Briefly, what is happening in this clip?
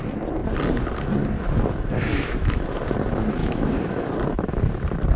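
Wind buffeting the microphone, a steady rumbling roar with short patches of higher hiss coming and going.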